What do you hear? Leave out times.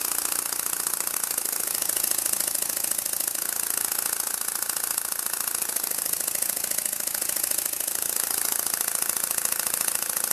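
Flapping-wing robotic hummingbird mechanism running.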